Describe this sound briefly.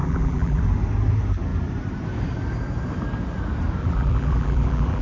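Road traffic on a main street: cars driving past over a steady, loud road noise that is heaviest in the low end.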